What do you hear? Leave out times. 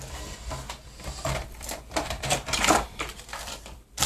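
Hands handling a trading-card tin's plastic insert and packaging.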